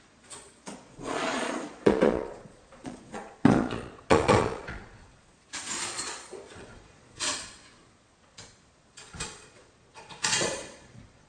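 Irregular knocks, clinks and short scrapes of metal hardware being handled and fitted in a cabinet: a steel mounting bracket and a fire-suppression extinguisher cylinder being set in place.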